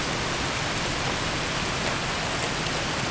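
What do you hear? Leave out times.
Steady rain: an even hiss with scattered faint drop ticks and no change in level.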